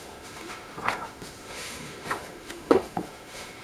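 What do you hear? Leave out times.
Sketchbook pages being turned and handled.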